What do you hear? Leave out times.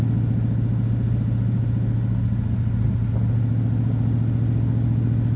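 1974 Corvette's V8 running through its side pipes as the car cruises, a loud, steady low drone with small shifts in pitch, heard from inside the open cockpit with the top off.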